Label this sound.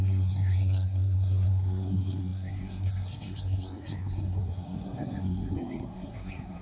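songbird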